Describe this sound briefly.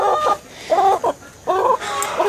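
Backyard chickens clucking.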